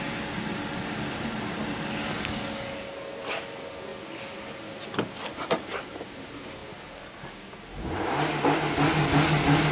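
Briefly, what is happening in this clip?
2010 Mazda CX-7's 2.5-litre DOHC 16-valve four-cylinder engine idling.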